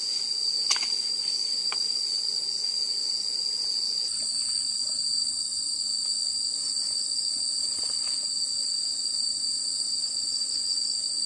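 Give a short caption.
Steady chorus of insects, a continuous high chirring held on two high pitches without a break.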